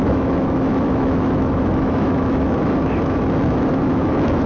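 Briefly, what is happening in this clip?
Patrol car cruising flat out at about 130 mph, heard from inside the cabin: a loud, steady drone of engine, tyre and wind noise with a constant hum.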